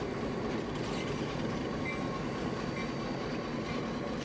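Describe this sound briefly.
Western Pacific 918-D, an EMD F7 diesel locomotive, rolling slowly past close by with a steady engine rumble and clicking over rail joints.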